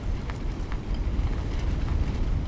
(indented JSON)
{
  "title": "berlin, friedelstraße: vor kulturverein kinski - the city, the country & me: in front of kinski club",
  "date": "2012-01-04 01:57:00",
  "description": "ivy leaves fluttering in the wind\nthe city, the country & me: january 4, 2012",
  "latitude": "52.49",
  "longitude": "13.43",
  "altitude": "46",
  "timezone": "Europe/Berlin"
}